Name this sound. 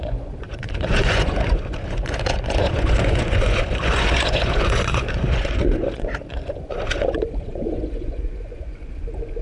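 water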